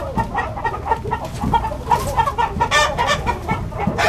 chicken flock
clucking, farm, chicken, rooster, cluck, hen, chickens, cock, chirp, bird